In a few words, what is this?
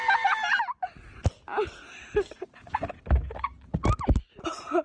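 scream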